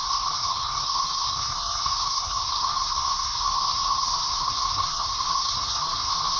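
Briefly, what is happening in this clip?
Chorus of Brood XIX 13-year periodical cicadas, hundreds singing at once in a steady, near-constant drone.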